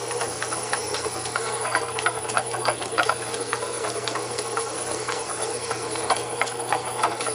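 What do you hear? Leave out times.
A South Bend lathe's spindle running under its motor with a steady hum, while a lap turns against oil and abrasive grit in the MT3 headstock taper and gives off a stream of irregular clicks and scratches.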